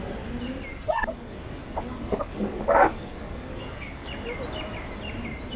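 Domestic chickens clucking, with a brief louder call about two and a half seconds in and a run of short, high, falling chirps in the second half.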